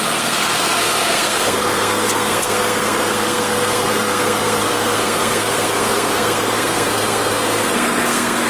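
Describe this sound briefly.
Light aircraft's engine and propeller droning steadily, heard from inside the cabin, with its tones shifting slightly a few times.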